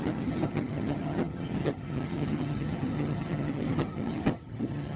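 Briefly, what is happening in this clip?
Class 205 'Thumper' diesel-electric multiple unit.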